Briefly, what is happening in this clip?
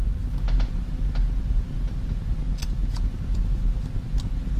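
Scissors snipping, a scattering of short sharp irregular clicks, over a steady low hum.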